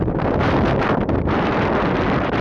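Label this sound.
wind noise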